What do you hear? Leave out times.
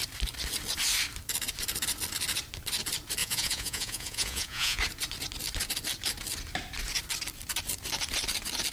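Pen writing on paper: quiet, quick scratching strokes in a continuous run, broken by brief pauses.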